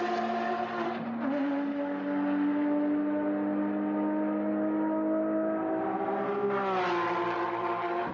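Porsche 911 GT3 race cars driving past at speed, their flat-six engines holding a steady note. The note drops in pitch as a car goes by, about a second in and again shortly before the end.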